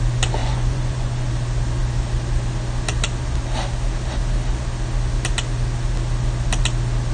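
About ten soft clicks from working a computer's mouse and keys, several of them in quick pairs, over a low steady hum.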